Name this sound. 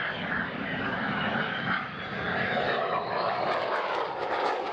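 jet engine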